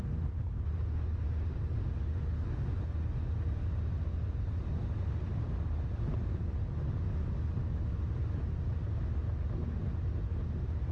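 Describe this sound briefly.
Outboard-powered jon boats running at steady planing speed: a constant low engine drone mixed with rushing water and heavy wind on the microphone.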